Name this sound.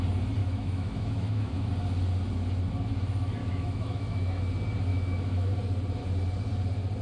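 boat engine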